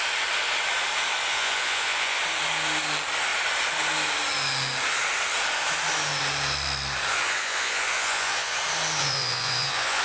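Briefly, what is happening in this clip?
Ingco AG710382 angle grinder with a 4-inch velcro sanding pad switching on suddenly and running loud and steady at full speed, its sandpaper sanding down a wooden board patched with wood filler.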